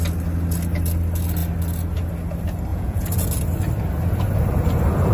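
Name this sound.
diesel engine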